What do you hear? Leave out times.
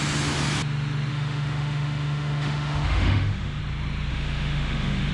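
Car engine running with a steady low hum under a hiss.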